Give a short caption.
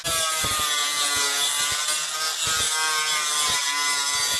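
Handheld power tool cutting into a scooter's body.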